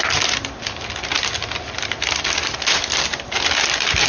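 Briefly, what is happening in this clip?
Crinkling of a bag of dry brownie mix being handled and tipped out, the powder pouring into a mixing bowl, with irregular crackles throughout.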